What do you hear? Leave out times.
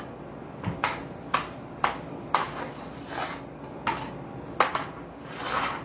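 Hockey stick blade knocking a stickhandling ball back and forth on a hard floor.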